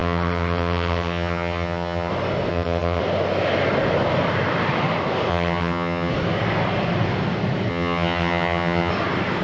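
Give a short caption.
Airbus A350-900's Rolls-Royce Trent XWB jet engines running at low power during pushback.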